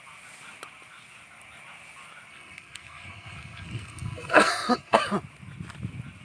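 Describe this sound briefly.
Night forest ambience: a steady high-pitched insect drone throughout.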